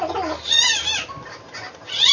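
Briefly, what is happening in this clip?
Newborn baby, about a month old, crying faintly in short wails, four of them.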